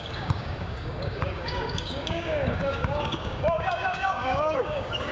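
Live indoor basketball play: a ball dribbled on a hardwood court and sneakers squeaking in quick, overlapping short chirps, over a steady murmur of crowd voices in a large gym.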